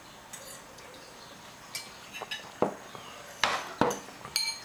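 Forks and cutlery tapping and clinking against dinner plates, a handful of light, scattered clinks, some with a short ring.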